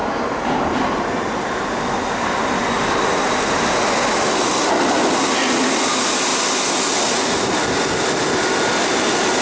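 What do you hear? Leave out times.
An R68 subway train pulling into an underground station.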